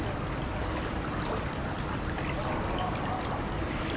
The Holy Brook behind the Library in Reading on cloudy Tuesday afternoon. Sony M10 Rode Videomic ProX
Reading, UK